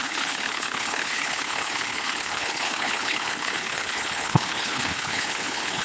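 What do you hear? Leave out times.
Horse-drawn sickle-bar mower pulled by a mule team, its ground-driven gearing and reciprocating cutter bar clattering steadily as it cuts hay.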